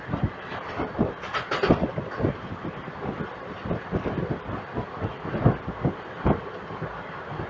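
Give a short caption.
Wheels of an Indian Railways express train's passenger coaches clattering over rail joints while running at speed, heard from aboard the train: a quick, irregular stream of clacks over a steady rumble, with a few louder bursts of clatter.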